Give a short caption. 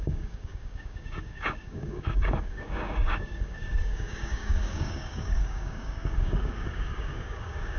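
Wind buffeting the camera microphone as a low rumble, with people talking in the background and a few knocks from handling.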